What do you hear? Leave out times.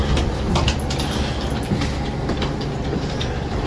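Footsteps of a person and a dog on wooden porch boards: irregular light clicks and knocks over a steady low rumble.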